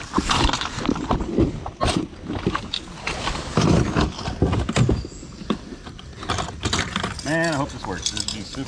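Close handling noise of fishing tackle: irregular clicks, taps and rustling as a large soft-plastic swimbait with metal hooks and a snap is handled near the microphone, with a few louder knocks around the middle.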